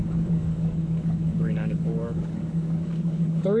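A small motor on the bass boat humming steadily at one low pitch, with a low rumble beneath it.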